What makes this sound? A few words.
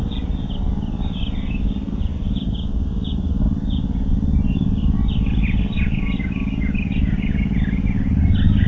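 forest ambience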